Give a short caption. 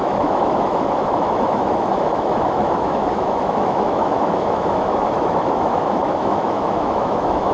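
Small mountain stream rushing steadily over rocks.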